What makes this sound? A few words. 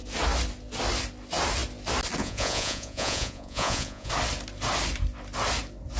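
broom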